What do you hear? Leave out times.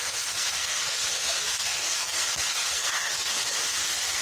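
Light rain falling, a steady hiss.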